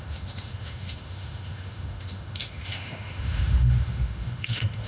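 Dry fallen leaves crackling and rustling in scattered short crackles, the sharpest one about three-quarters of the way through, over a low rumble that swells briefly past the middle.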